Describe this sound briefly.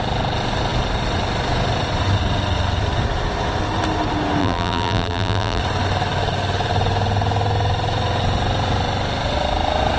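Car driving on a wet road, heard from inside the cabin: a steady drone of engine and tyre noise, with the engine note rising and falling now and then.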